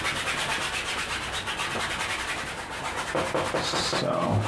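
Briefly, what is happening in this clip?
A paintbrush scrubbing a thin, solvent-thinned wash of umber oil paint over a canvas.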